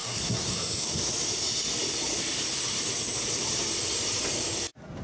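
Steady hiss of rushing air with a thin high whistle in it, cutting off abruptly about five seconds in, as a suction tool siphons the old brake fluid out of the clutch master cylinder reservoir.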